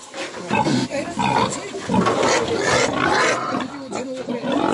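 Pigs squealing and grunting loudly, over and over, as one is bound with rope: the distress cries of a restrained pig.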